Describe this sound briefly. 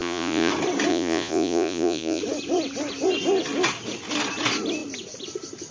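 Racing pigeons cooing.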